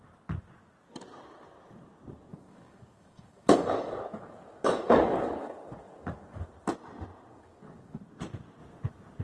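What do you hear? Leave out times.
Tennis balls struck with rackets in an echoing indoor tennis hall: a few ball bounces on the court.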